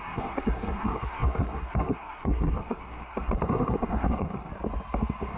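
Wind buffeting a handheld camera's microphone as it is carried along, a low pulsing rumble, with many irregular short knocks and taps from handling.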